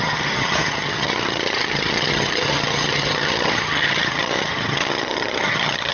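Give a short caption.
Motocross dirt bike engine running hard under the rider, its pitch rising and falling with the throttle, over a steady rush of wind noise.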